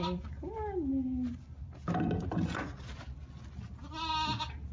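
A goat bleating: one call at the start and another about four seconds in, with a shorter gliding call about a second in and a brief noisy burst about two seconds in.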